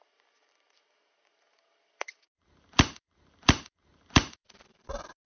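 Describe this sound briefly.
A metal spoon knocking on the seam of a cardboard tube of refrigerated cinnamon roll dough.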